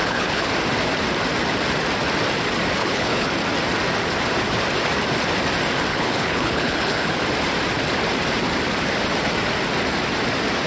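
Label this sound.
river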